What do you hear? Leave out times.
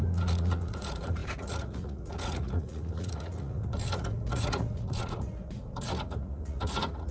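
Hand ratchet clicking in short irregular runs as it winds in a ball-joint separator on a car's front suspension joint.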